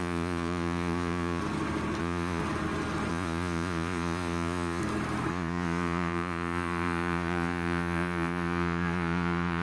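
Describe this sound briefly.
John Deere tractor's diesel engine running steadily while it spreads slurry through an umbilical drag hose.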